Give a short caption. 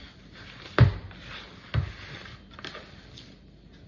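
Bare hands kneading and squishing a raw meatloaf mixture of ground beef, sausage, eggs and crushed saltine crackers in a plastic mixing bowl. Soft wet squishing runs under irregular dull thumps.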